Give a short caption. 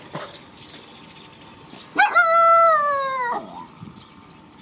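A dog barking.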